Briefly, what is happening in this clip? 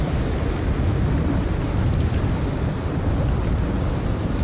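Wind buffeting the microphone over the wash of the sea, a dense, steady rumble strongest in the low end.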